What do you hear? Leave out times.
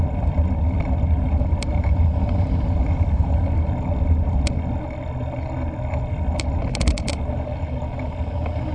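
Mountain bike riding on a paved road, heard through a bike-mounted camera: a steady low rumble of wind on the microphone and tyres on the road, with scattered sharp clicks and rattles.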